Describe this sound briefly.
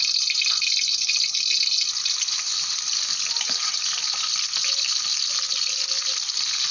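Oil sizzling in a hot aluminium wok on a gas stove.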